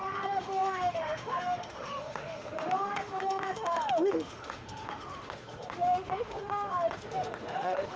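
Spectators calling out and cheering runners in at a race finish, with one person clapping close by: sharp claps at about two to three a second from about one and a half seconds in until near the end.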